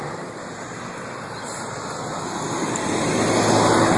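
Steady hiss of passing road traffic, faint at first and slowly growing louder toward the end.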